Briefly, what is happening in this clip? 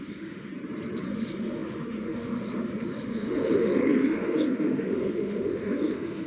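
Cedar waxwings calling.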